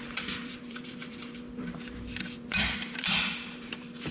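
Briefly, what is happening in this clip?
Stainless-steel submersible well pump parts handled and fitted together on a workbench: irregular clicks, taps and metal scraping as the pump body, motor and perforated intake screen are put together.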